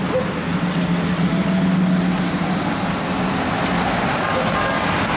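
Street traffic noise: a steady rumble of vehicles with a low engine hum that fades about halfway through.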